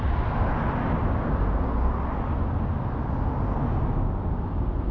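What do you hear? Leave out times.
Car driving along a city street.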